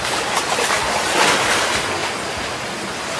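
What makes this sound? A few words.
waves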